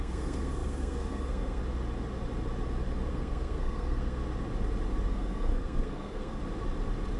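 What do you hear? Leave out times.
Steady road and engine noise of a car driving, heard from inside the cabin.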